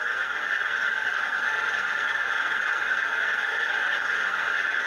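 Model Class 47 diesel locomotive standing with a steady engine-idle sound, a thin even hum through a small speaker with no deep bass.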